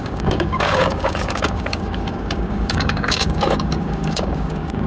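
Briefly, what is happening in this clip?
Scattered metallic clinks and knocks of hand tools and metal parts being handled, over a steady low hum.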